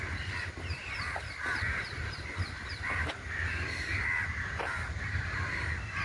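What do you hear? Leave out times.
A flock of house crows cawing, with many short calls overlapping one another, over a steady low rumble.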